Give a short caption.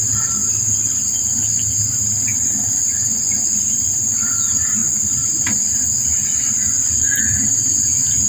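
Steady high-pitched drone of insects, unbroken throughout, over a faint low rumble with a few soft clicks.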